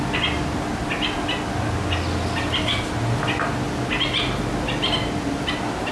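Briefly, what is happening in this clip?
Small birds chirping: a quick run of short, high calls.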